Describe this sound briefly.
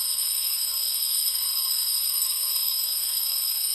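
Compressed oxygen escaping from a cylinder valve: a steady, high-pitched hiss with a thin whistle in it, unchanging throughout.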